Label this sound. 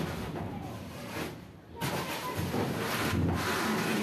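cardboard box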